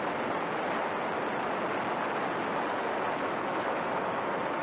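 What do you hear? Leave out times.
Steady rush of airflow and the running electric motor and propeller of an FPV Raptor radio-controlled plane in flight, picked up by its onboard camera.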